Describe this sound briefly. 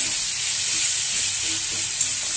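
Grated bottle gourd frying in hot mustard oil in a metal kadai, a steady sizzle, while a wooden spatula stirs it. Scattered sharp knocks and scrapes of the spatula against the pan.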